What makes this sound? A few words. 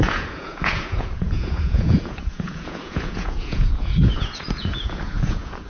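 footsteps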